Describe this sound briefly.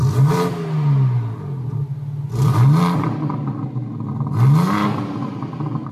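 BMW G82 M4's twin-turbo inline-six through an Armytrix sport-cat downpipe and Valvetronic valved exhaust, revved again and again at standstill: about fourteen quick throttle blips, each rising sharply in pitch and falling back to idle. The later blips come with the exhaust valves open.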